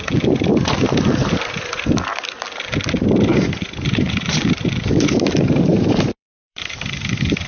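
Gusty wind rumbling on the handheld camera's microphone, swelling and fading unevenly. The sound cuts out completely for a moment about six and a half seconds in.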